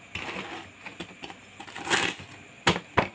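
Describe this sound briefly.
A large knife chopping through crisp deep-fried pork belly on a plastic cutting board: a long run of irregular sharp crunches and crackles as the crispy skin shatters, mixed with knocks of the blade on the board.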